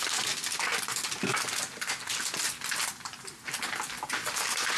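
Packaged plastic items being handled and shuffled: irregular rustling and crinkling with light clicks and taps.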